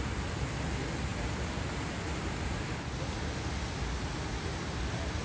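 Brooks Falls, a wide river waterfall, rushing steadily: an even, unbroken wash of falling water with a deep low rumble.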